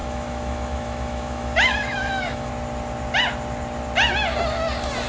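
Newborn Shih Tzu puppy, three days old, crying: three short, high-pitched cries that rise then fall in pitch. The first comes about two seconds in, and the last trails off with a wavering tail.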